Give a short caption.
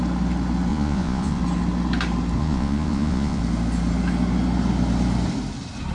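JCB backhoe loader's diesel engine running steadily as the machine pushes gravel with its front bucket.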